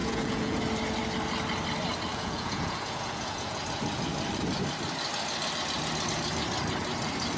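1966 Oldsmobile 442's V8 engine running at low speed as the car pulls away slowly.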